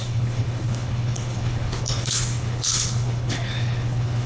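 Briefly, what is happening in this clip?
Scattered sharp clicks and small cracks of crab shells and utensils being handled while eating a seafood boil.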